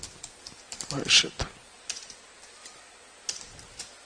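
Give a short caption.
Computer keyboard being typed on: single keystrokes at an uneven, unhurried pace, about a dozen scattered clicks, over a steady background hiss.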